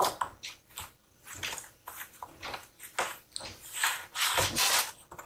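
Short, scratchy scuffs on a corrugated cardboard cat scratcher as a kitten paws and claws at a finger rubbing over it, with the longest scrape about four and a half seconds in.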